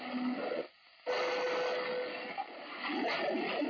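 Radio static from a receiver's speaker while scanning CB channels in narrowband FM. There is a short drop-out about a second in, then a steady tone over the hiss for about a second.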